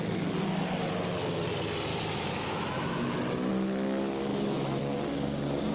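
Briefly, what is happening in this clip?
Propeller-driven bombers' piston engines droning, the pitch sweeping down and up as aircraft pass. The engine sound changes abruptly a few times.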